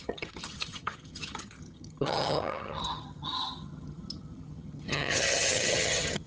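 Close-miked sticky, wet food-handling sounds as a glazed piece of meat is lifted out of a pan of melted cheese and the cheese stretches, with scattered small clicks. A louder hissing rustle lasting about a second comes a little past four and a half seconds in.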